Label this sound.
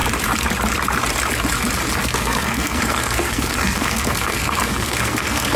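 water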